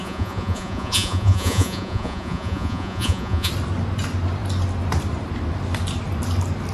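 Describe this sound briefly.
Close-up eating sounds of people eating with their hands: wet chewing, smacking and squelching, with many short sharp clicks scattered throughout, over a steady low hum.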